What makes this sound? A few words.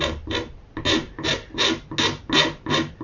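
razor blade scraping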